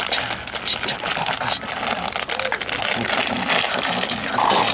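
Dense crinkling and rustling, made up of many quick small clicks that grow louder about halfway through, with voices in the background.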